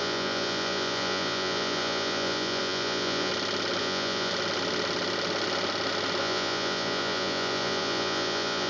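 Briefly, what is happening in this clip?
8 mm film projector running steadily: the even mechanical sound of its film transport and motor.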